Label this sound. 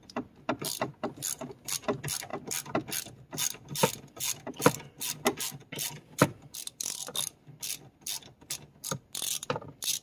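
ratchet wrench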